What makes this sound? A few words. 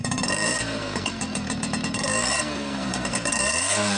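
moped engine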